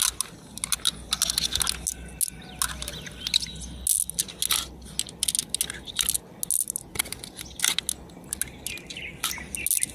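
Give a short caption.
Small hard round beads clicking against one another and against the mussel shell as they are picked out and piled in a palm.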